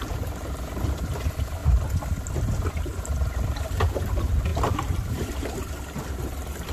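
Low wind rumble on the microphone aboard a small boat, with scattered light knocks, one louder about one and a half seconds in.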